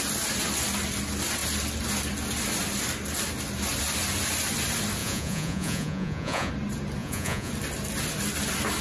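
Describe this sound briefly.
Plastic bag rustling and crinkling as it is handled, with scattered small knocks and clatter of kitchen handling.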